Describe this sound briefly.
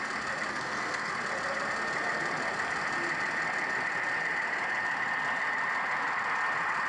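Model trains running on a large layout.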